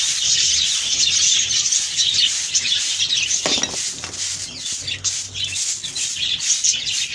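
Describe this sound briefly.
A flock of small caged birds chirping continuously, a dense aviary chatter of many overlapping short calls.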